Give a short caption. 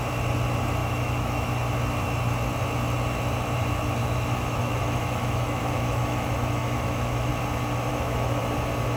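Bryant heat pump outdoor unit running with a steady low hum and even whoosh, unchanging throughout.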